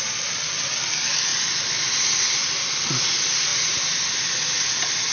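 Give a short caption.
Eggplant strips and corned beef sizzling with a steady hiss in a hot frying pan as a few spoonfuls of water added to soften the eggplant boil off into steam, stirred with wooden chopsticks.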